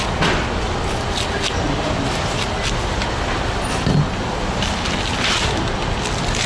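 Large kitchen knife cutting the rind off a pineapple in a series of short, sharp slicing strokes, over steady background noise. A louder knock about four seconds in as the knife or fruit is set down on the cutting board.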